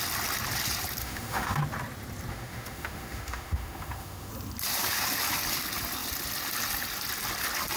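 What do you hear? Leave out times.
Water poured from a bucket splashing into a plastic septic distribution box, in two pours.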